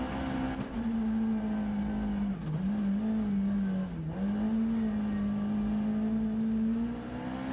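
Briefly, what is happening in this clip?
Ford Fiesta R2 rally car's engine heard from inside the cabin at racing speed, held at high revs and dropping sharply several times before climbing again with gearshifts and lifts, over a steady low rumble of tyres on the snowy road.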